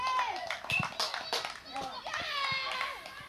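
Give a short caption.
Boys' high voices shouting and calling out to one another during football play, overlapping through the whole stretch, with a few sharp knocks among the shouts.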